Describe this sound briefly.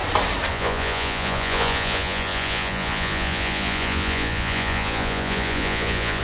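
Electric 1/10 RC touring cars running on a track over steady background noise.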